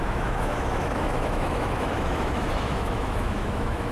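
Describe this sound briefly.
City traffic at a busy intersection.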